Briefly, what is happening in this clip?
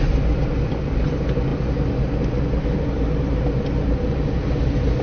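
Steady low rumble of a vehicle engine idling in slow, stop-and-go traffic, heard from inside the vehicle.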